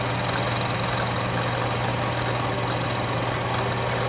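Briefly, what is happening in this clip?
Metal lathe spinning a fly cutter that takes a facing cut across a metal clamp block: a steady machining noise over a motor hum.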